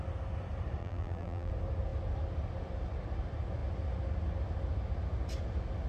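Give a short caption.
Diesel locomotive engine running as a train rolls slowly past close by, a steady low rumble.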